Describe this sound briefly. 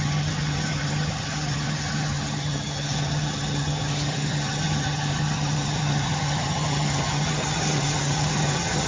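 Kubota BX1870 sub-compact tractor's three-cylinder diesel engine running steadily while plowing snow with its front blade.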